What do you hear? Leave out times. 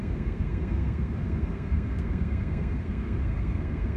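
Steady cockpit noise of an Airbus A321neo taxiing with its engines at idle: an even low rumble with a faint steady high hum above it.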